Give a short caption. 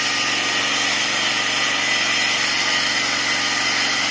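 Grinders dressing a fresh flash-butt weld on a rail.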